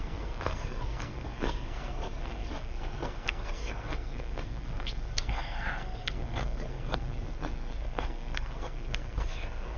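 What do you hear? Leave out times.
Close-up mouth sounds of a person eating shrimp in a lime and chili dressing: wet chewing and crunching with scattered sharp clicks.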